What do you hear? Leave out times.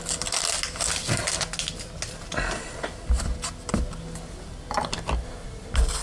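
Hands handling a trading card and plastic card holders: faint rustling and scraping, with a few light taps on the tabletop.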